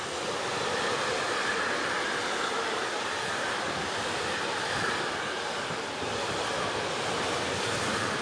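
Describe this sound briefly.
Container freight train passing a station platform without stopping.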